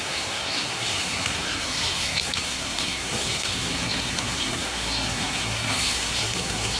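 Pork ribs on a charcoal grill's wire rack, crackling faintly over a low steady hum, with two sharp clicks about two seconds in.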